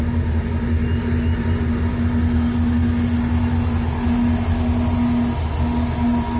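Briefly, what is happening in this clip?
Diesel-electric freight locomotives running as they approach and roll onto a bridge: a loud, steady low rumble with a strong droning hum on top.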